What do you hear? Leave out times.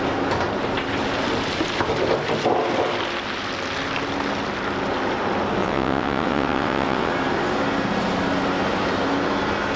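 Volvo EC750E L crawler excavator and A60H articulated dump truck at work.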